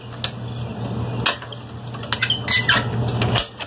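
A few light, sharp metallic clicks from the homemade lever-and-bracket linkage that swings the friction-drive motor, worked by hand with the engine off. The clearest click comes about one and a half seconds in and another near the end, over a faint low hum.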